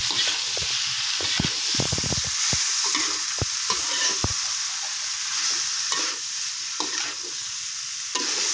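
Snails sizzling in a wok while a metal spatula stirs them, with many clicks and scrapes of the spatula against the pan over the steady frying hiss. The clicks are thick for the first few seconds and thin out after about four seconds.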